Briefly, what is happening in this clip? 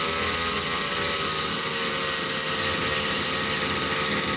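Brush cutter's small petrol engine, under 30 cc, running steadily on test.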